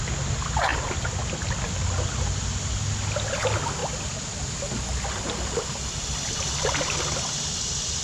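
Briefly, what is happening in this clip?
River water trickling and lapping against a canoe's hull as it drifts, in many small irregular splashes over a steady low rumble and a high hiss.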